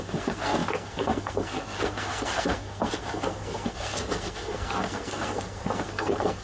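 Microfiber cloth scrubbing over the plastic housing of a Flymo electric lawnmower: a string of short, irregular rubbing and scuffing strokes as stains are worked off.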